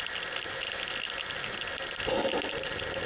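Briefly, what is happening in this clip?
Underwater sound: a dense, irregular crackle of sharp clicks.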